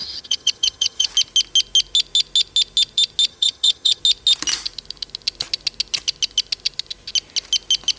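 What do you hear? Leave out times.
Piezo buzzer of a solar-powered 74HC14 solar sound module.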